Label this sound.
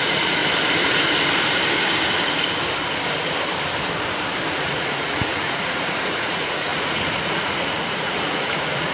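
rain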